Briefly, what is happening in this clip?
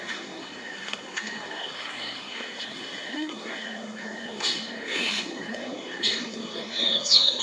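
Yellow-billed cardinals calling.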